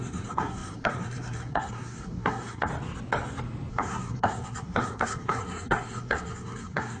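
Chalk writing on a blackboard: the chalk strikes and taps the slate with each stroke, making a string of sharp, irregular clicks, about two a second.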